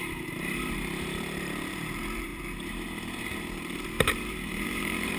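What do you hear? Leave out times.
Dirt bike engine running under riding load, its revs rising and falling with the throttle, with a few sharp knocks scattered through.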